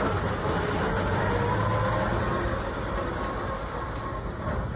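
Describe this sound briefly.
Volvo A40G articulated dump truck's diesel engine running as the truck drives past over dirt.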